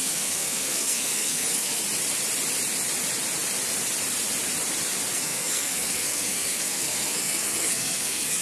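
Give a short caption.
Waterfall pouring and splashing onto rock: a steady rushing hiss, heavy in the high end, that holds an even level throughout.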